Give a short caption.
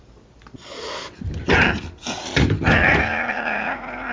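Cats yowling and growling at each other while fighting. There are about seven long, drawn-out calls that slide down in pitch.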